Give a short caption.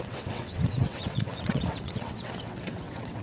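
Quarter horse walking away on grass, its hooves landing as a few dull, uneven thuds.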